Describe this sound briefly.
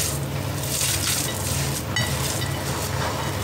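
Hands kneading raw minced meat with spices: faint, soft squishing of the mince.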